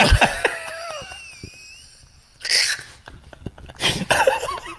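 Two men laughing hard in fits. The laughter is loudest in the first second, trails off, then breaks out again briefly about midway and near the end.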